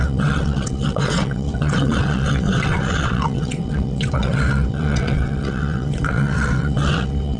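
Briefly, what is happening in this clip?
A person chewing food close to the microphone, mukbang-style: wet smacking and mouth clicks that keep on throughout.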